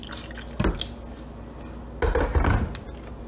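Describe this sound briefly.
Hot water poured in a thin stream from a stainless steel kettle into a ceramic mug, faint and trickling.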